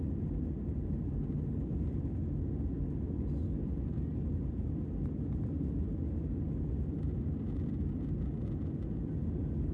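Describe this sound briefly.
Airbus A320 jet engines at takeoff power, heard from inside the cabin as a loud, steady rumble during the takeoff roll.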